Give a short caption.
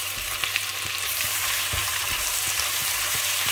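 Onions sizzling as they fry in oil in a pan, being browned, with the light scrape of stirring.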